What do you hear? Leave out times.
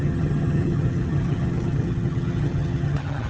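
Bugatti Chiron Sport's quad-turbo W16 engine starting up in a series of edited clips.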